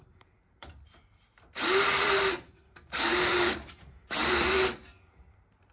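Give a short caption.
Schwartmanns Beady cordless beading machine, driven by a Makita drill motor, rolling a swage into 0.8 mm galvanized sheet-steel band in short trigger pulses. The motor spins up and stops again and again.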